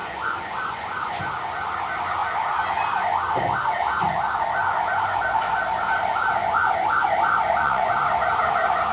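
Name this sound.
siren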